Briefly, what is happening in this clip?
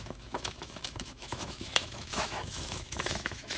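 Paper cover insert of a plastic Blu-ray case rustling and crackling as it is handled and slid back under the case's clear plastic sleeve.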